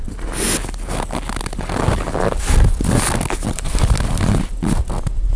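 Close crackling and rustling on a trail camera's built-in microphone: contact and handling noise as first a person's face and then a dog come right up against the camera, in many short, uneven scrapes.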